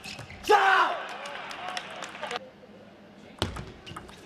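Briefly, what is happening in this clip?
Table tennis rallies: the celluloid ball clicks off paddles and the table in quick, irregular strokes.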